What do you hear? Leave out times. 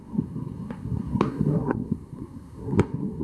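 Aerial fireworks display.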